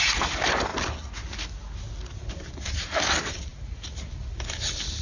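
Paper pages of a spiral-bound book being flipped by hand: several quick rustling swishes, with one sharper page slap a little past halfway.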